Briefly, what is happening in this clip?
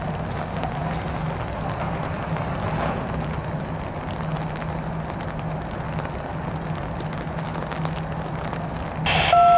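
A steady low train rumble.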